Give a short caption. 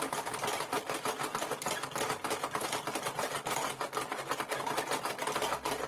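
Rapid, continuous plastic clattering and ticking from a Paw Patrol pup race game as its buttons are worked and the pup figures run up and down their tracks, knocking plastic balls about.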